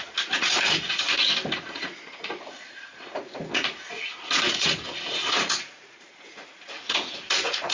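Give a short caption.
Metal tweezers clicking and scraping against a thin clear plastic enclosure and raking through loose substrate. The noise comes in several short clusters of clicks and scratches with brief pauses between them.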